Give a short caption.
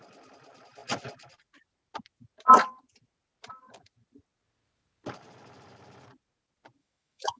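Sewing machine stitching a seam in two short runs, with sharp clicks and knocks of handling between them.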